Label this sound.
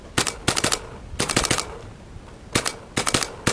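paintball marker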